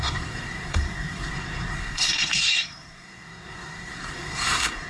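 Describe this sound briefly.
A machete chopping coconuts: sharp knocks repeated at uneven intervals.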